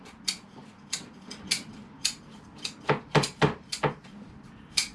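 Metal bonsai tools clicking and scraping as they work through the roots of a root-bound tree in its pot. Irregular sharp clicks, with a quick run of them a little past halfway.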